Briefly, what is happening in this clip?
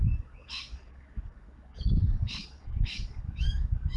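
Birds calling: a few harsh squawks.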